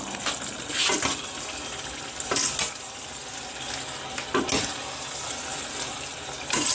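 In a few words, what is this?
ladle stirring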